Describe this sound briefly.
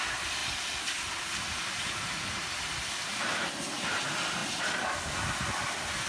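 Pressure washer jet spraying a car wheel rim, a loud steady hiss of water blasting the rubbery Plasti Dip coating off the wheel.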